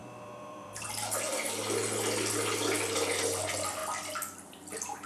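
A loud rushing noise over a low hum. It swells about half a second in and cuts off abruptly near the end.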